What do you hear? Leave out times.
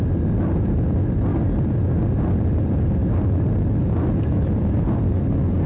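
Loud, steady airliner cabin noise from the jet engines and rushing air.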